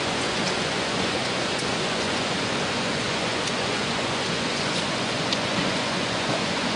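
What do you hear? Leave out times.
A river rushing steadily over rocks.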